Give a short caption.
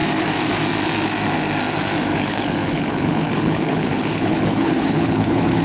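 Several Briggs & Stratton flathead single-cylinder kart engines running at racing speed around a dirt oval, making a steady, overlapping drone.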